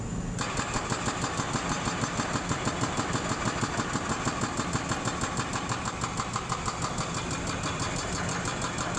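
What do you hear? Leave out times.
Excavator-mounted hydraulic breaker hammering a concrete road in rapid, even blows.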